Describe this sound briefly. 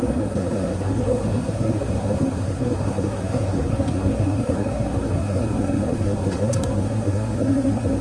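A steady mechanical hum made of several even tones, with a few short metallic clicks of a spanner working on bolts.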